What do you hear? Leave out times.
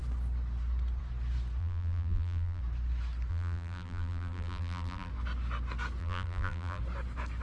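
Dogs panting hard and fast close by, a quick steady rhythm of breaths, winded from chasing a thrown ball.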